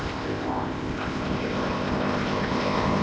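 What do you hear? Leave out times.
City street traffic with a heavy vehicle's engine running nearby.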